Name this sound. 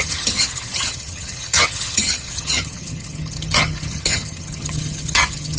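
stir-frying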